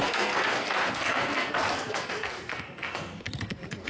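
Congregation applauding, the clapping loudest at first, then thinning to scattered claps and fading away over the last couple of seconds.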